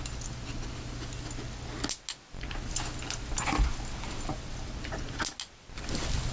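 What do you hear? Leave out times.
A dog's collar tags jingling in small, irregular bursts as it noses and paws at a rolled towel, with soft rustling of the cloth.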